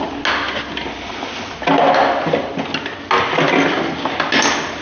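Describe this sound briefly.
Irregular knocks, bumps and scraping as a PVC float tree and its float-switch cables are lowered into a plastic septic tank riser and handled inside it, with indistinct low talk.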